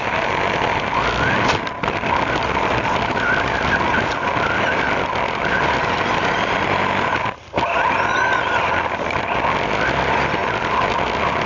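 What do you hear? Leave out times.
Onboard sound of an HPI Blitz electric RC short-course truck driving on wet pavement. A steady rush of tyre spray and drivetrain noise runs under a motor whine that rises and falls with the throttle.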